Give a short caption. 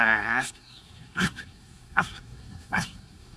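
Four-week-old Great Pyrenees puppies playing and vocalising.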